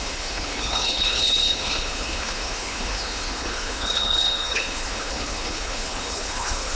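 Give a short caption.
Forest ambience with birds calling.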